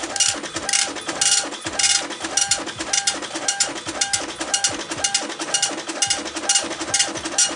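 Apple ImageWriter II dot-matrix printer printing a test graphic, its print head buzzing in short, evenly repeated passes about three times a second.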